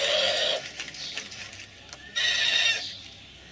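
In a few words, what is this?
animal call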